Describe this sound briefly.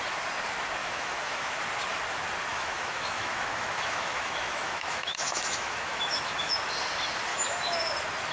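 Small songbirds chirping and trilling in short high bursts over a steady background rush of noise.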